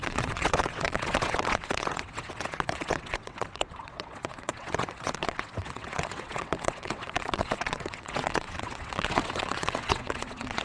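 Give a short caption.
Rain pattering steadily close to the microphone, a dense crackle of fine drops, with a few brief low rumbles.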